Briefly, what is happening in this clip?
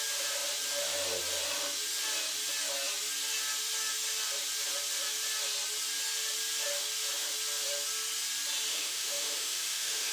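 Electric jigsaw cutting curves in thick pine board.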